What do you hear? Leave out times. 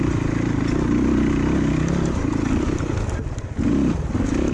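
Dirt bike engine running under changing throttle on an off-road ride, loud and continuous.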